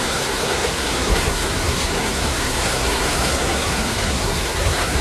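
Heavy thunderstorm rain falling in a steady, even hiss, with gusty wind adding a low rumble that swells now and then.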